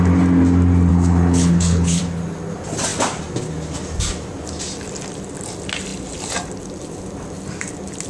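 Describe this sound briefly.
Hands tearing and deboning a rotisserie chicken in a plastic bowl.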